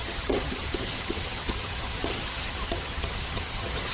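Stylus writing on a tablet screen: faint, irregular scratching strokes and light taps as words are handwritten.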